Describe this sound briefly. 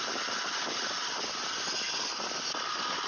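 Bandsaw running with a steady motor whine while its blade cuts a thick wooden board along curved lines.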